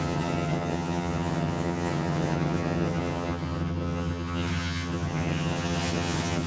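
Road traffic and a vehicle engine heard from inside a moving vehicle on a busy street, with a steady low drone that swells in the middle.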